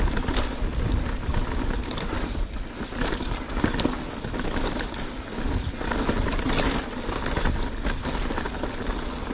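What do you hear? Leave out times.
Mountain bike riding over rough dirt trail: tyres crunching and rumbling on rock and gravel, with constant small rattles and clicks from the bike and a low rumble throughout.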